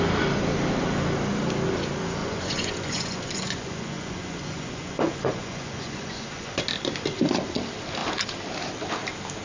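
Water poured from a glass onto grated coconut in a steel mixer-grinder jar, with drips and a few light clinks and knocks of the glass and jar being handled.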